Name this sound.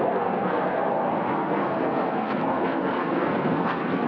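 jet engine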